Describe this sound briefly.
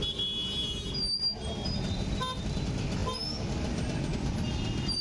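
Busy road traffic crossing the railway tracks: motorcycle engines running over a steady traffic noise, with vehicle horns tooting now and then.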